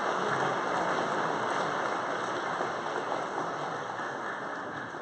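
Audience applauding, the clapping slowly dying away near the end.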